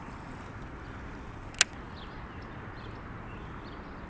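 Steady wind noise on the microphone by open water, with one sharp click a little under two seconds in.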